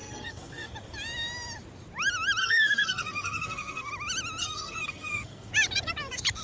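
High-pitched, warbling human squeals. About two seconds in comes one long wavering cry that jumps up and then slowly falls, followed by a few short chirps near the end.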